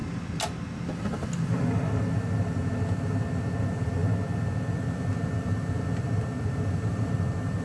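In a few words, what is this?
gas furnace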